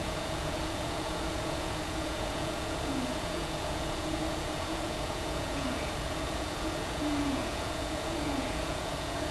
Sound effects > Human sounds and actions
sex noises
moan, orgasm, sex